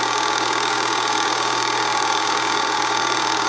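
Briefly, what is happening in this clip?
Film projector running steadily: a continuous motor hum with mechanical clatter, unchanging throughout.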